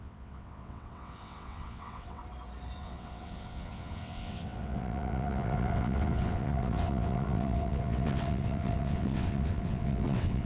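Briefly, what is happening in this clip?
Renfe Class 130 (Talgo) passenger train passing through a station at speed. It builds up with a hiss.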